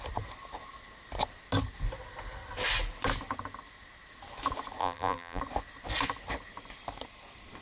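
High-voltage ion wind blower rig giving off a faint steady high tone, with scattered short clicks and crackles; the tone fades out about six and a half seconds in.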